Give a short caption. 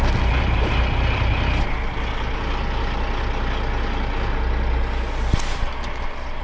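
Straight-piped Caterpillar 3406 diesel of a Kenworth W900 idling steadily, heard from inside the cab.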